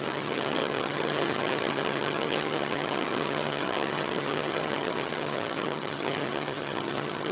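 Hail and heavy rain falling on a vehicle's roof, heard from inside the cabin as a dense, steady patter with a few sharper clicks.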